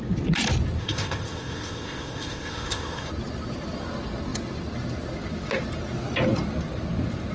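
Gray squirrel's claws tapping and scratching on the window frame: a few sharp clicks, one at the start, a quick cluster about half a second in, and two more around five and a half seconds in.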